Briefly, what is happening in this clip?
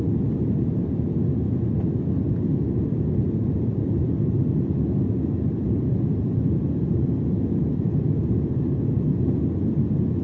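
Steady airliner cabin noise heard from a window seat while descending on approach to land: a dense, even low rush of engines and airflow.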